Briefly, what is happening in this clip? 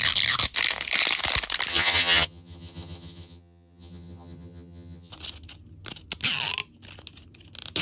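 Plastic wrapping and gold foil being crinkled, peeled and torn off an L.O.L. Surprise toy ball, in two long loud stretches, with small clicks and taps of fingernails on the plastic between them.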